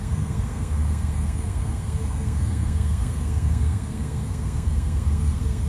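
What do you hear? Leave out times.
Low, uneven outdoor rumble that rises and falls in level without a break.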